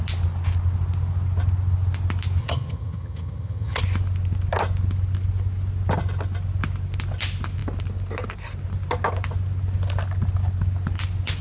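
Opinel folding knife slicing zucchini and potato on a bamboo cutting board: about a dozen sharp, irregularly spaced clicks as the blade cuts through and taps the board.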